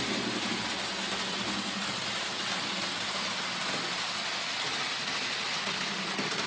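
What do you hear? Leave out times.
Rivarossi HO-scale diesel locomotive and its train running around the layout, a steady hum and rattle of the small motor and wheels on the rails, coasting on the power pack's momentum setting after the power is cut. The owner takes its noisy running for a sign that it needs lubrication.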